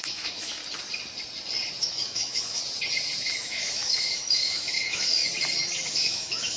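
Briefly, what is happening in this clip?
Shrill insect chorus: a continuous, high-pitched chirring that pulses in rapid waves.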